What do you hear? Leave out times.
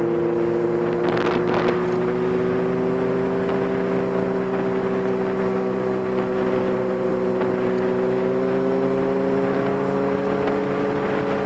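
Motorcycle engine running steadily at cruising speed.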